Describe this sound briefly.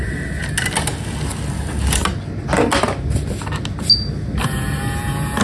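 Pioneer DEH-P7000UB car stereo's motorized flip-down front panel at work: several mechanical clicks.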